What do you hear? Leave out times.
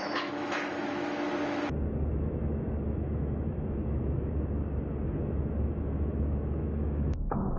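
Pull test on a worn, apparently hairline-cracked steel screw-gate carabiner: the loaded rig runs with a steady hum.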